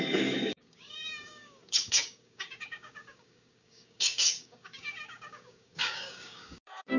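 Domestic cat meowing and yowling in a string of drawn-out, wavering calls, broken by a few short harsh bursts.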